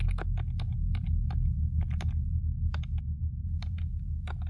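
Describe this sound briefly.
Fingers typing on a low-profile computer keyboard.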